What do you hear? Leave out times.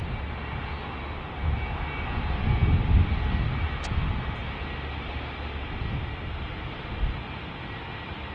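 Boeing 757 jet engines running as the airliner taxis.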